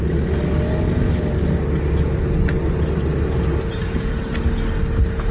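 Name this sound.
boat engine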